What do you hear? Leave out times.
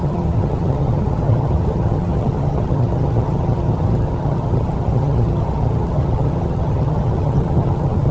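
Steady low rumble of engine and tyre noise inside a moving car, as picked up by a windscreen dashcam.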